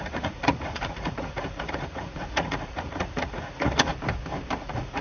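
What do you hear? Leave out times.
Scattered clicks and knocks of hands working on a Ford F-150's plastic dashboard trim and steering column.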